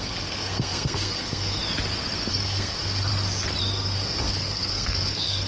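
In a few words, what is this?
insects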